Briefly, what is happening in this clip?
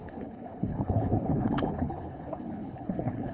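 Scuba diver breathing through a regulator, heard underwater.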